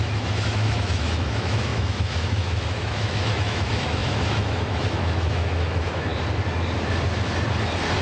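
Double-stack intermodal container train's well cars rolling past, a steady low rumble with the rattle and clatter of steel wheels on the rails.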